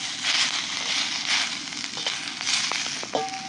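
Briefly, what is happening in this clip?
Onion pieces frying in a drop of oil on a hot tawa over a wood fire, sizzling while a wooden spatula stirs and scrapes them.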